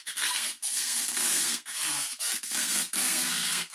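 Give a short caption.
Latex balloons being squeezed under a person's weight, the rubber squeaking and creaking in long stretches.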